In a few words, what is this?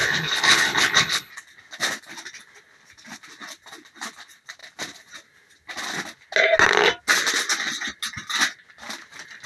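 foil bag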